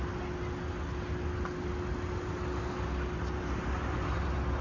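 Steady road traffic noise, a continuous wash of passing vehicles with a low rumble and a faint steady hum.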